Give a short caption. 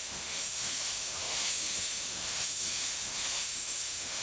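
Narrow-gauge steam locomotive letting off steam.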